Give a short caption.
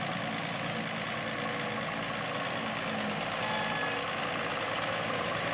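International 856 tractor's engine running steadily under load, pulling a row-crop cultivator.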